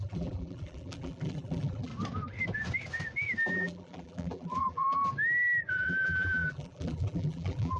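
A person whistling a short tune in clear held and gliding notes, in three phrases, over light knocks and rustling of puppies playing with toys on a tiled floor.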